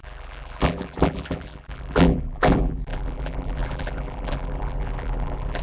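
Several loud knocks and thuds as someone climbs into the cab of a 1992 Daihatsu Hijet 660cc mini truck, then the truck's engine idling steadily, heard from inside the cab.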